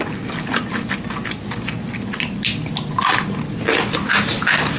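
A person chewing a mouthful of instant noodles close to the microphone: wet mouth clicks and smacks, coming more often and louder in the second half.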